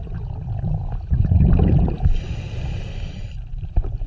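Scuba diver breathing through a regulator underwater: a low gurgle of exhaled bubbles, then a steady hiss of air drawn through the demand valve for about a second past the halfway mark, cut off sharply.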